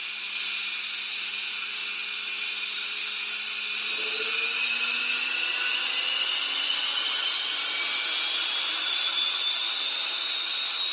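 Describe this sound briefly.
Shelby GT500's supercharged V8 running on a chassis dyno.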